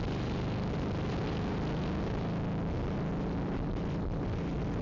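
Touring motorcycles riding along a highway, their engines running loud and steady.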